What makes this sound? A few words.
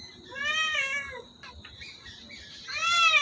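cat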